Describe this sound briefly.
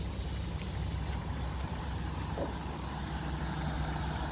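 Road traffic on a multi-lane street.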